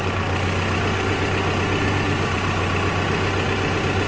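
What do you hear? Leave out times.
Caterpillar 420F backhoe loader's diesel engine running steadily while the backhoe boom and bucket are worked hydraulically, part of cycling the hydraulic fluid through the system at startup.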